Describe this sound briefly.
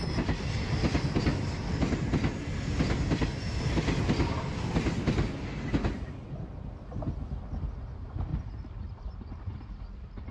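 JR 381 series electric train passing close by, its wheels clacking rapidly over rail joints.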